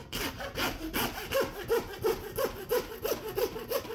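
Bow-frame butcher's handsaw cutting through the knuckle end of a lamb leg's shank bone, in quick, even back-and-forth rasping strokes, about four a second, starting a moment in.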